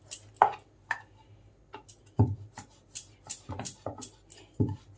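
Wooden rolling pin rolling a bread slice flat on a round wooden board: irregular light clicks with a few dull knocks of wood on wood.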